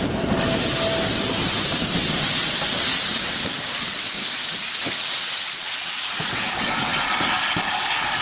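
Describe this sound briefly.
GWR Manor-class steam locomotive 7827 Lydham Manor letting off steam.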